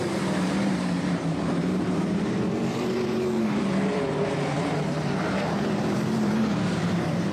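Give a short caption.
Vintage winged sprint car engines running laps of a dirt oval.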